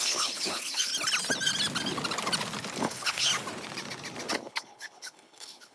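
Several very young kittens squeaking and mewing at once in thin, high-pitched cries, many overlapping. About four and a half seconds in, the cries die away to a few faint squeaks.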